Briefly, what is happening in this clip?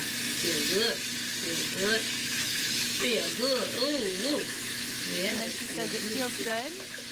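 Tap water running into a sink during hand-washing, played back over a hall's loudspeakers, with a voice sweeping up and down in pitch over it.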